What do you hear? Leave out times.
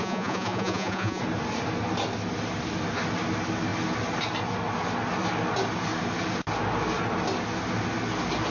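Food stir-frying in a wok: steady sizzling.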